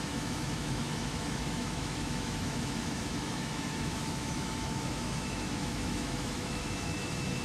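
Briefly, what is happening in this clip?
Adhesive BOPP tape coating machine running: a steady mechanical drone of turning rollers and drives, with faint steady whines over it.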